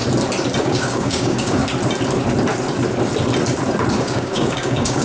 Largentière, France - Mining rain
In an underground silver mine, a tunel ambiance with mining rain.